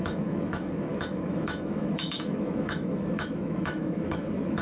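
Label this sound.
hammer on anvil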